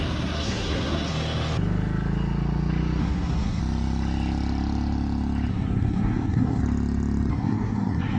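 Vehicle engine and road noise, then from about two seconds in, a small dirt bike's engine running steadily as it carries two riders past.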